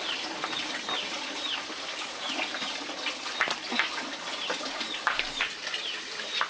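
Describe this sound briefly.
Birds chirping.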